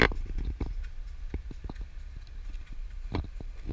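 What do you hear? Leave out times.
Wind rumbling on a handheld action camera's microphone, with knocks and scrapes of the camera being handled and carried.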